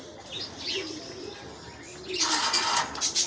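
Domestic pigeons cooing, with low, wavering coos throughout. A brief rustling noise rises about two and a half seconds in.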